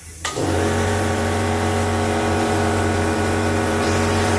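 Small airbrush air compressor clicking on about half a second in and running with a steady low hum, over the hiss of air from the airbrush.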